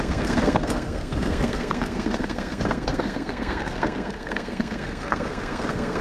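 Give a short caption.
Mountain bike riding fast down a rough dirt trail: tyres rumbling over dirt and rocks, with frequent knocks and rattles from the bike.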